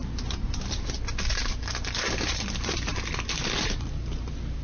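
Yu-Gi-Oh! trading cards being handled and flipped through by hand: irregular rustling and crinkling, loudest about two and again three and a half seconds in.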